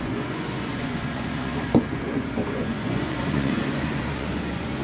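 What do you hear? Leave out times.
Tow vehicle driving slowly up a wet concrete boat ramp, pulling the empty boat trailer out of the water: steady engine and tyre noise.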